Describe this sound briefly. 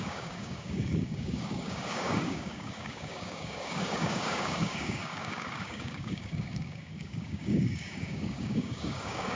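Sea waves washing and splashing at the water's edge, rising and falling unevenly, with wind buffeting the microphone.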